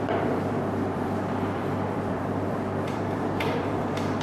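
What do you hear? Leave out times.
Cloth rubbing across a whiteboard as it is wiped clean.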